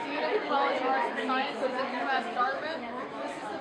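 Speech: a woman talking, with other people's chatter behind her.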